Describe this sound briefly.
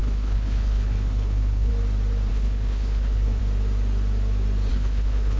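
A steady low electrical hum with a constant hiss, unchanging throughout, with a few faint ticks.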